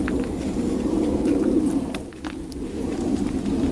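A dove cooing: low, soft coos that repeat, easing off briefly a little after two seconds in.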